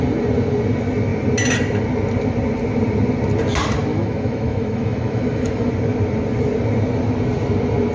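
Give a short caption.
Sliced ginger, onion and tomato tipped from a plate into a pot of boiled water on a gas stove, with a few short clinks of plate against pot. A steady humming drone runs underneath.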